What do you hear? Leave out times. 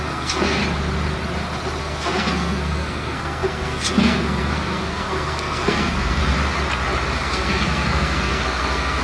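XCMG GR215 motor grader's diesel engine running steadily while its blade pushes loose stone. Now and then a rock knocks or scrapes.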